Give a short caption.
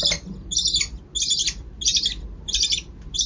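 Budgerigar chick begging while an adult feeds it.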